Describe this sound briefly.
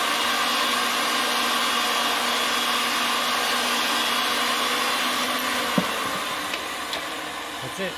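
Ridgid 300 power threading machine running steadily, spinning three-quarter-inch steel pipe while a wheel pipe cutter on its carriage is cranked into the pipe.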